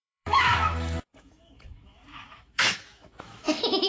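A loud, short burst about half a second in. Near three seconds a cat gives a single sharp sneeze, then a person laughs in quick pulses toward the end.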